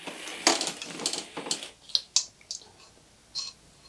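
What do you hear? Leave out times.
Bicycle chain rattling and clinking as it is fed by hand over a mid-drive motor's chainring.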